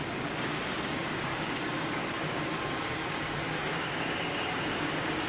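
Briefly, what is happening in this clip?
SK-520S CNC card-servo wood rotary cutting machine running, a spinning log being peeled into thin veneer, with a steady mechanical noise and a faint high tone.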